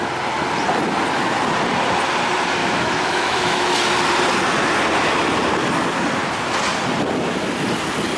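Street traffic passing close by, a songthaew bus and a motor scooter among it; the engine and tyre noise swells to its loudest about four seconds in and eases off near the end.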